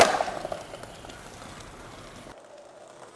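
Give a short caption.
Skateboard.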